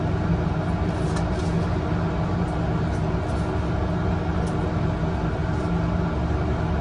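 Steady low room hum with a couple of faint clicks.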